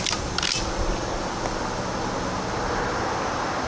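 Lever of a Henry Frontier .22 lever-action rifle being worked between shots: a few sharp metallic clicks in the first second as the action is cycled, then only a steady background hiss.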